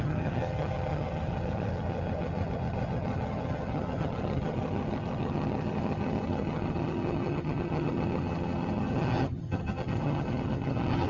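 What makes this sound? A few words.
van engine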